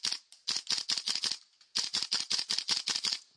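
Airsoft gun firing: a single shot, then two quick strings of sharp cracks at about seven or eight a second, with a short break between them.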